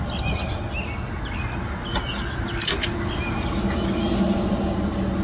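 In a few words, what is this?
outdoor ambience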